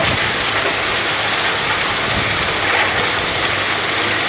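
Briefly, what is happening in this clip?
A steady, even hiss with scattered faint clicks and light taps.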